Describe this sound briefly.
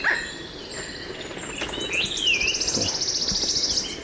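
Emerald toucanet calling.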